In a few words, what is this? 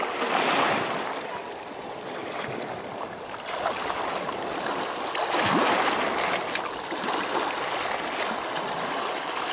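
waves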